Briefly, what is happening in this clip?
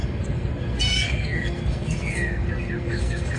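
Small songbirds chirping and calling, with many quick descending chirps and a few rapid trills, over a steady low hum and background rumble.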